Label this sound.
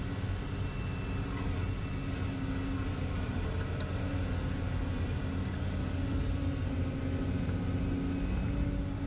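diesel engine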